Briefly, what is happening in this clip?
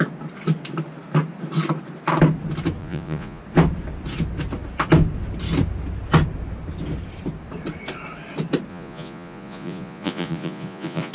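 Irregular sharp knocks and taps from hand work on the floor during flooring installation.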